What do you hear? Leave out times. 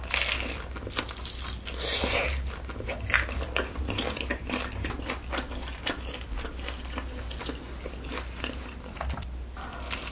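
Close-miked eating sounds: bites and chewing of crispy fried pork (kkwobaro), a dense run of short crunches and wet chewing, louder in a few clusters.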